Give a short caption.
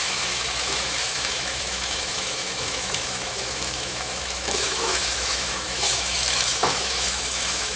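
Fettuccine and tomato sauce sizzling in a hot nonstick frying pan while being stirred and tossed with a wooden spatula, with light scattered clicks of the spatula against the pan.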